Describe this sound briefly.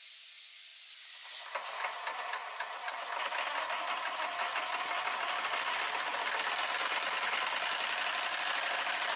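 Doll 365/1 twin-cylinder toy steam engine running on live steam.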